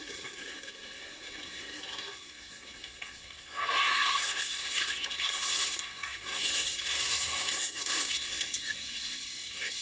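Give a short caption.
A film soundtrack heard through laptop speakers.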